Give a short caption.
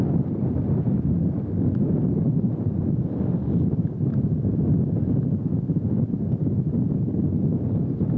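Steady, rough rumble of wind buffeting the microphone, with faint voices underneath.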